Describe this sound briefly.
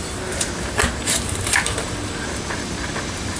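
Irregular small clicks and taps of a screwdriver and gloved fingers working a rubber fuel-line grommet into a chainsaw's fuel tank.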